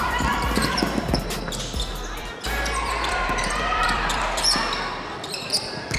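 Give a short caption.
Basketball being dribbled on a hardwood gym floor during play, with a run of short knocks, under players' and spectators' voices echoing around the hall.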